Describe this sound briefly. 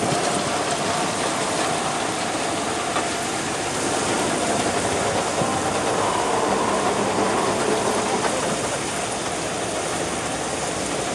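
Railway ballast hopper wagons rolling slowly past on the track. Their wheels on the rails give a steady rushing noise.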